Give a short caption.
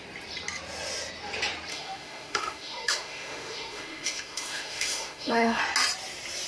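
Metal cutlery clinking and scraping against a tray and plate while ramen noodles are eaten, in scattered sharp clicks.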